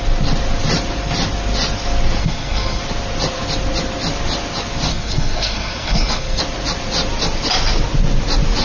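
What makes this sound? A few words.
pencil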